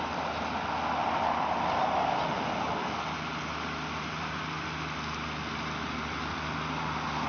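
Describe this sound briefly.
New Holland 8360 tractor's six-cylinder diesel engine running steadily under load while pulling a four-furrow reversible plough.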